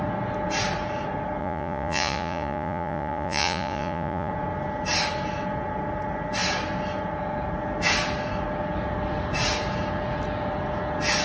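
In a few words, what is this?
breathing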